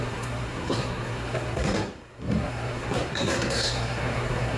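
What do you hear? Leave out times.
Metal knocks, clinks and scrapes as a 5L40E automatic transmission's clutch drum assembly on its input shaft is drawn out of the case and set on the bench, about a dozen separate hits. A steady low hum runs underneath.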